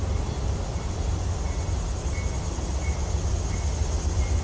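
Low steady rumble of a heavy BNSF freight train nearing a road crossing. Over it, a faint crossing-signal bell dings about one and a half times a second, and insects trill high and steady.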